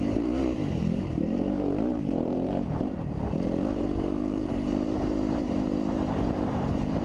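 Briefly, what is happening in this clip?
2018 Yamaha WR250F's single-cylinder four-stroke engine being ridden round a dirt track, its revs rising and falling constantly with the throttle and gear changes.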